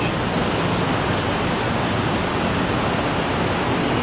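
Steady, even hiss of background noise with no distinct clicks or knocks.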